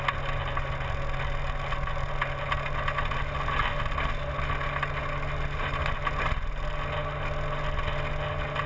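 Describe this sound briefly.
Simca 1000 rally car's rear-mounted four-cylinder engine running hard at speed, its note holding fairly steady with only small rises and falls, under a dense rush of road and wind noise.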